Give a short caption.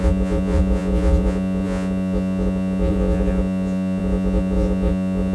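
Steady electrical mains hum, a low buzz with many evenly spaced overtones that holds at an even level throughout.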